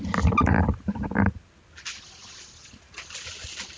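Low, indistinct mumbling from a person for about the first second and a half, then near silence.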